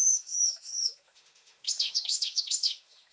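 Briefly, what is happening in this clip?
Female ciblek (bar-winged prinia) calling to draw in a male. It opens with quick runs of high arched whistled notes.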